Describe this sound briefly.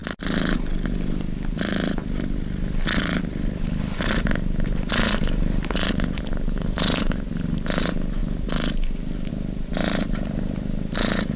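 Domestic cat purring steadily.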